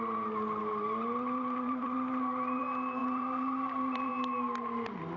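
Stunt motorcycle engine held at high, steady revs over a steady tyre screech. The revs step up slightly about a second in, then drop and waver near the end, with a few sharp clicks.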